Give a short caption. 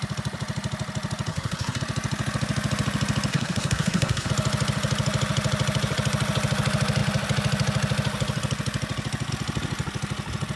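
Predator 460cc single-cylinder engine on a custom trike idling steadily.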